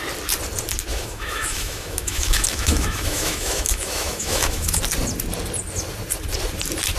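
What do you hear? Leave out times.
Hand butchering of a calf carcass during deboning: irregular clicks, knocks and scrapes of tools on meat and bone.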